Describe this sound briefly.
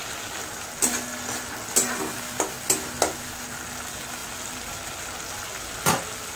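Tomato paste and spice masala sizzling as they fry in oil in a steel kadai, with a metal spatula scraping and knocking against the pan several times.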